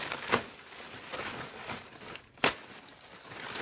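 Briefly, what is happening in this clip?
Dry banana leaves and stem sheaths crackling and tearing as they are stripped from a banana plant, with about eight sharp cracks at irregular intervals as pieces snap or are chopped.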